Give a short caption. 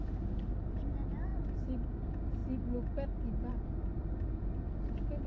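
Steady drone of an idling car engine heard from inside the closed cabin, with faint voices murmuring now and then.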